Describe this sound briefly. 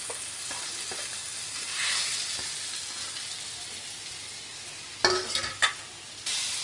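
Onion-spice masala and mashed potato frying in a kadai, a steady sizzle of hot oil with a spatula stirring, scraping and knocking against the pan.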